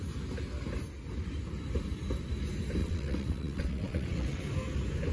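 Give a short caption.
Freight train of tank cars and gondola cars rolling past: a steady rumble of wheels on the rails with a dense clatter of wheel sets over the track.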